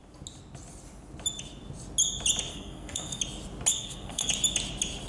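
Marker pen squeaking on a whiteboard as handwriting is written: a run of short, high-pitched squeaks, coming thicker in the second half.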